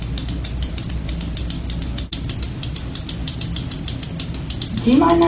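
A pen making a rapid, steady run of faint light clicks, which stops near the end as a person's voice comes in with a rising pitch.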